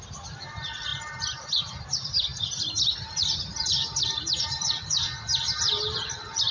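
Small birds chirping continuously: quick, high, falling chirps, about three a second, over a faint low rumble.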